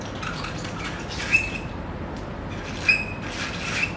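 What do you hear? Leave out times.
Touch-up paint bottles and brush caps being wiped and handled during clean-up: soft rubbing with a few short, high squeaks.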